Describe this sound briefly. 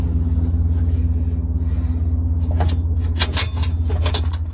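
Light clicks and clanks of a bare aluminum center console panel and its hardware being handled by gloved hands, over a steady low machine hum.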